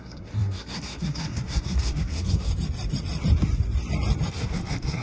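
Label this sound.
saw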